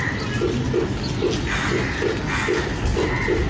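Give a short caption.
Water running and splashing down onto leafy balcony plants.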